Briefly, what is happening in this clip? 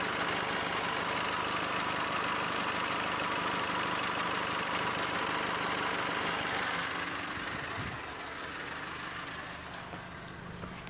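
Nissan Navara D40's 2.5-litre four-cylinder turbo-diesel idling steadily, heard close to the open engine bay.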